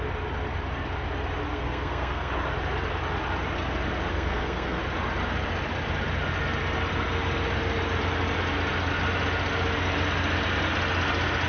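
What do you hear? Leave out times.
2016 Chevrolet Traverse's 3.6L V6 engine idling, a steady low hum that fades in and grows slowly louder.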